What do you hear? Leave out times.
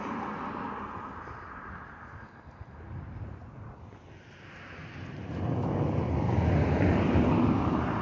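Two cars passing on a two-lane road, each one's tyre and engine noise rising to a peak and fading away.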